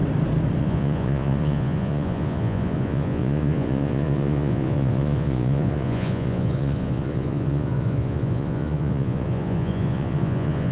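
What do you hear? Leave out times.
Steady low engine drone from an approaching Prambanan Ekspres diesel multiple-unit train, with road traffic noise around it.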